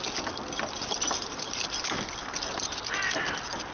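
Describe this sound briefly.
Birdsong fades in over quiet outdoor air.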